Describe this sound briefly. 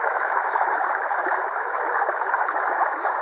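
Shallow river water running and gurgling steadily over and around a low concrete sill.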